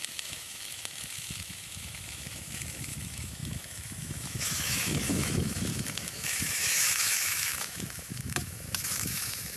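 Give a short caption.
Fat sizzling in a steel frying pan over a small wood fire, with small crackles and low rumbling gusts.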